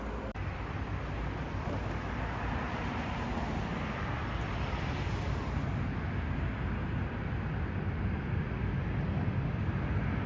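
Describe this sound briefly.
Jet airliner engines on approach.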